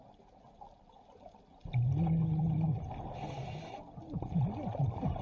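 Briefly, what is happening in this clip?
Underwater sound through a camera housing: a steady low wash of the sea, and a scuba diver breathing through the regulator.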